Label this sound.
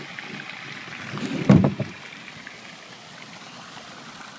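thump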